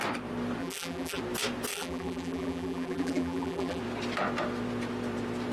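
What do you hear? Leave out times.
MIG welder tack-welding a steel patch panel onto a car's sill.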